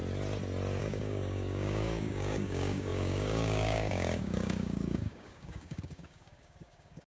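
Quad bike (ATV) engine running and revving, its pitch rising and falling as it is worked, then dropping away suddenly about five and a half seconds in, leaving faint scraping and clattering.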